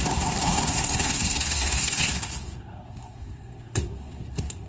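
Motor-driven Lego Technic V16 engine model and gearbox, its plastic pistons and gears clattering rapidly. The clatter fades and stops about two and a half seconds in, followed by a few light clicks.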